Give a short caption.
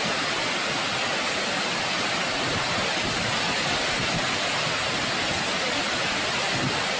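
Large waterfall thundering into its plunge pool: a steady, dense rush of falling water and spray, with a few brief low surges.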